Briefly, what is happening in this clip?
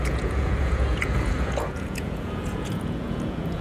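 Fingers mixing rice and curry on a steel plate: wet squishing and scraping, with a few sharp clicks against the metal. A steady low hum runs underneath.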